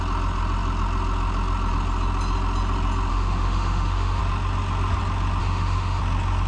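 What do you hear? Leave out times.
Farm tractor engines running steadily, in several cut-together shots, with the engine note changing abruptly at each cut.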